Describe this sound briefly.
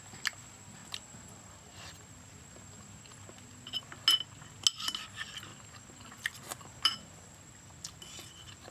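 Metal spoon and fork clinking and scraping against a ceramic bowl while eating, in irregular sharp clinks, some with a brief ring.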